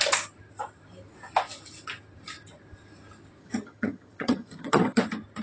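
Irregular clicks and knocks of hard plastic parts being handled and fitted onto a children's ride-on electric jeep, sparse at first and coming thicker and louder in the second half.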